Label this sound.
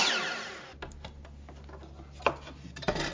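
circular saw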